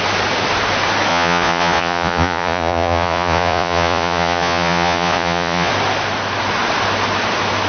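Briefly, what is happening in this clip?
Steady rushing noise of wind and surf over open sea, with a low hum coming and going.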